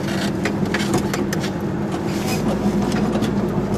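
Goggomobil's air-cooled two-stroke twin-cylinder engine running steadily while driving, heard from inside the small car's cabin, with scattered clicks and rattles. A deeper rumble comes in about halfway through.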